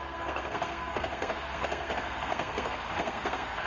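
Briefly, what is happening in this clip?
An Indian Railways express train passing at speed.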